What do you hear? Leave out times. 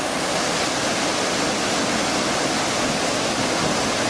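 Waterfall: a tall cascade of water plunging down a rock face, a steady, unbroken rush.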